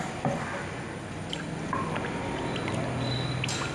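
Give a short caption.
A spoon stirring and scooping a thin slurry of palm flour and water in a cloth-lined pot.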